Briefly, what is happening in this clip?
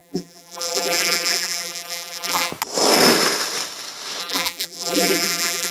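Kitchen knife slicing through packed kinetic sand: gritty, crunching scrapes with each cut, among scattered sharp clicks.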